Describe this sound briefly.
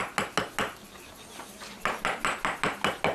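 Hammer striking a steel point chisel into stone.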